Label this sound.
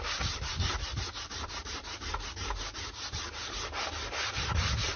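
hand sanding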